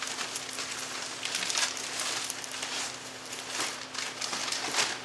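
Plastic bag liner rustling and crinkling as it is pushed down into a cardboard box, with irregular sharp crackles and scrapes against the cardboard. A faint steady hum runs underneath.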